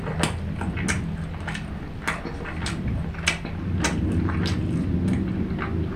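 A person chewing a mouthful of shawarma with lips closed: wet, irregular mouth clicks about one to two a second, over a steady low hum.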